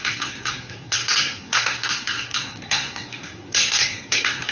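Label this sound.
spoon in bowl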